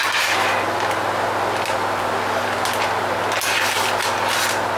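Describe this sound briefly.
Baking paper rustling and crinkling in short bursts as it is peeled back from under a cheesecake.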